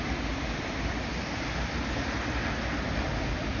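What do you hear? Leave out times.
Traffic on a wet city street: cars and a box truck driving past, a steady rush of tyre and engine noise with a low rumble.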